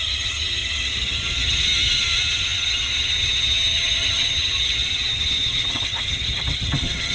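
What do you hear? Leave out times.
Zipline trolley pulleys rolling along a steel cable.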